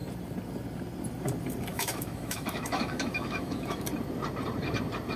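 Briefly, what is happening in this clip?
Diesel engines of a Kobelco SK200-8 excavator and a dump truck running steadily.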